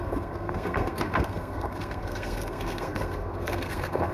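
Soft handling sounds from a gimbal's zippered hard case and its mesh lid pocket as a card is slipped in, with a few faint taps, over a steady low hum; a bird calls in the background.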